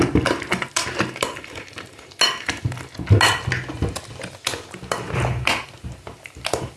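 Wire potato masher pounding bananas in a glass bowl: irregular clinks and knocks of the metal masher against the glass, a few each second, with dull thuds as it presses into the mash.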